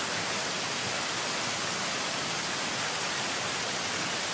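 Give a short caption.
Fast-flowing floodwater rushing: a steady, even hiss that does not change.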